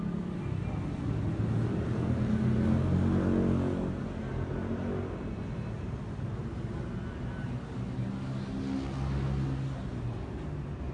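Jet airliner rumble from a Boeing 737-900ER's CFM56-7B engines passing overhead, mixed with road traffic; the sound swells to its loudest about three seconds in.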